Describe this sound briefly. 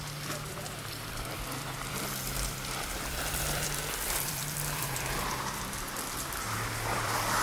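Street ambience heard while walking.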